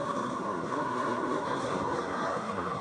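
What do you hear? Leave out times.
Narrow-body jet airliner's turbofan engines running steadily and loud as the jet passes.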